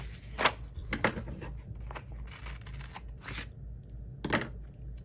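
Paper planner pages and sticker sheets being handled, with a few short, crisp snips and rustles from scissors and paper.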